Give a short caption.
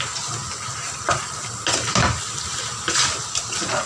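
Wooden spatula stirring and scraping chicken and potato pieces around a non-stick pan, with many short knocks of the spatula on the pan and a steady sizzle underneath.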